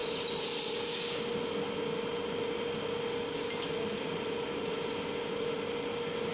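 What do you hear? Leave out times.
Steel cold-welding die handled by hand, its metal parts sliding and rubbing against each other in a few short scraping stretches, over a steady electrical hum.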